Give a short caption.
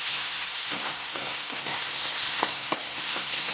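Pounded spice paste of shallot, garlic, ginger, turmeric and galangal, with lemongrass stalks, sizzling in hot oil in a wok as it is sautéed until fragrant. A wooden spatula scrapes and knocks irregularly against the pan as it stirs.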